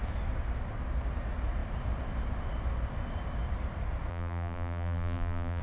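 Steady outdoor background noise: a low, unsteady rumble under an even hiss.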